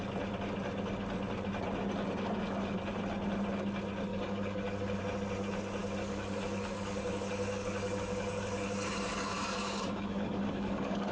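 Benchtop drill press running with a steady motor hum as its bit drills through a small piece of graphite. It starts abruptly, has a brief harsher, hissier stretch about nine seconds in, and drops away just before the end.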